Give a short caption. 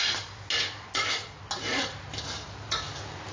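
Metal spatula scraping and stirring shrimp-paste chili paste around an aluminium wok as it stir-fries: about eight quick scrapes.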